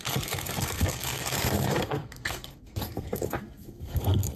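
Rustling of wrapping as costume jewelry is unwrapped and handled for about two seconds, then scattered light clicks as the pieces knock together.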